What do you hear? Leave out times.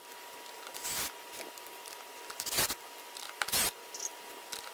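Several short knocks and clatters from handling the plastic shop-vac housing and tools.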